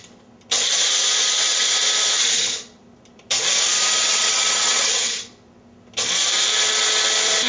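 Small bullet-style personal blender grinding dry whole black mustard seed with salt, pulsed on and off: a short run that stops just after the start, then three runs of about two seconds each with brief pauses between them.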